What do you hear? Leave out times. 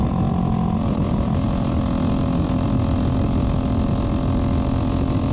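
Onboard sound of a caged dirt-track race car's engine running hard at steady high revs while lapping.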